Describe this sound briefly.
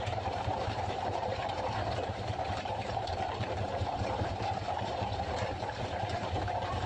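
Fishing boat's engine running steadily, an even, unbroken drone.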